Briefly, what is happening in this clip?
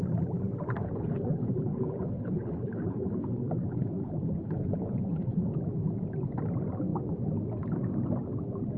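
Aquarium water bubbling and gurgling steadily, with many small bubble pops throughout.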